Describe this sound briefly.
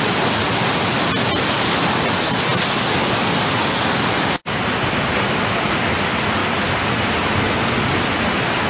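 Steady hiss of heavy rain with a few faint ticks.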